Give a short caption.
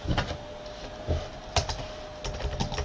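Typing on a computer keyboard.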